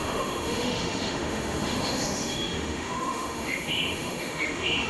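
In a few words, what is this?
birds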